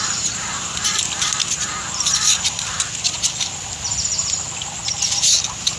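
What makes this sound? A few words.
animal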